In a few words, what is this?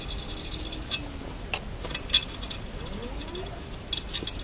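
spanner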